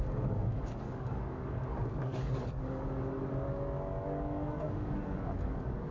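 Porsche 996 GT3's naturally aspirated flat-six heard from inside the cabin at track speed, a steady engine drone over road and tyre noise, with its pitch rising under acceleration through the middle.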